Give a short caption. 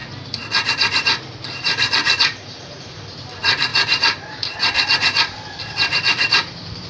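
Small needle file rasping on the steel point and barb of a fishhook.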